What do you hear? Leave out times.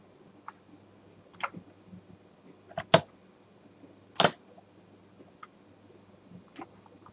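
Sparse clicks of a computer keyboard and mouse.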